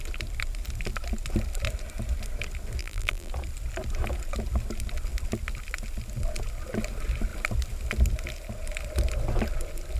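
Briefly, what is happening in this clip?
Muffled underwater sound picked up by a camera held underwater: a steady low rumble of water moving around the camera, with scattered short clicks and crackles over it.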